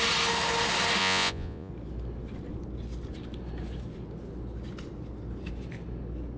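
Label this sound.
rotary tool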